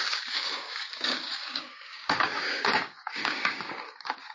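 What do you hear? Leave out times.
Plastic shrink-wrap crinkling as it is torn and peeled off a Blu-ray case.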